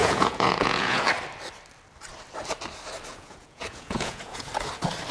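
Foam packing insert scraping and rustling against a cardboard box as it is pulled out. There is a dense scratchy stretch for about the first second and a half, a quieter gap, then lighter scrapes and knocks in the last two seconds.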